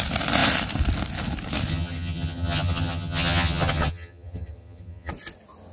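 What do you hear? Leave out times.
Baby octopus sizzling on a hot flat stone over a wood fire.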